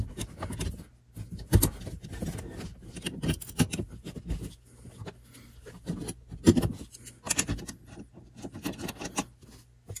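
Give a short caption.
Handling noises as a steel dash bracket carrying a riveted plate and module is worked back into place under a car's dashboard: irregular knocks and clicks of metal against metal and plastic, with rubbing and scraping between them.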